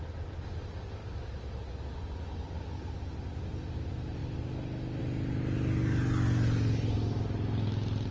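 A car driving past close by on the road: its engine hum and tyre noise build, peak about six and a half seconds in with a falling sweep as it passes, then ease off. A steady low traffic rumble runs underneath.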